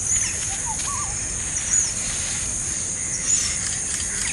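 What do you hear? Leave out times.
Outdoor ambience.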